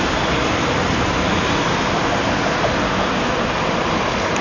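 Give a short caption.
Vintage two-axle tramcar and trailer running on street track.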